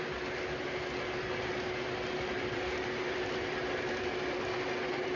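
O scale model train passenger cars rolling past on three-rail track: a steady rolling rattle of wheels on rail over a steady hum, growing slightly louder.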